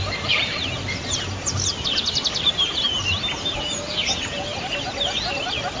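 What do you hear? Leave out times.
A dense chorus of many birds chirping and trilling together, with quick repeated notes and rapid trills overlapping throughout.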